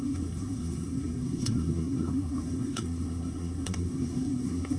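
Steady low motor drone with a constant hum in it, running on unchanged, broken by a few short clicks, the sharpest about three seconds in.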